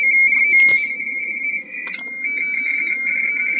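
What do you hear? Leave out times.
RTTY radioteletype signal from the P29RO station on the 17 m band, heard through a Yaesu shortwave transceiver: a fast two-tone warble around 2 kHz as the transmission keys between its mark and space tones.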